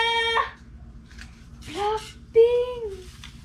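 A girl's voice holds a long, level high note that ends under half a second in. Two shorter sung calls follow about one and a half and two and a half seconds in, the last sliding down. Soft fabric rustling can be heard between them.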